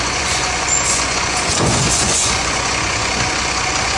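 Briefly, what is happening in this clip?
Diesel garbage truck running.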